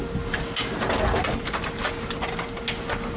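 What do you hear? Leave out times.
Scattered clicks and light knocks from hands working wiring and plastic parts loose under a truck's dashboard, over a steady hum.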